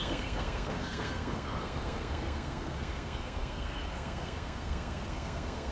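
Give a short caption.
Outdoor ambience.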